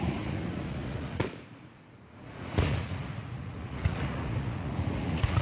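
Aerial fireworks shells bursting: sharp bangs about one and a half seconds in and again near the middle, the second the loudest, then several lighter pops toward the end, over a steady rumble from the display.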